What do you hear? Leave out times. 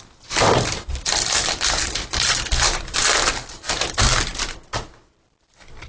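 A Bowman University Chrome hobby box torn open by hand and a card pack's wrapper ripped and crinkled.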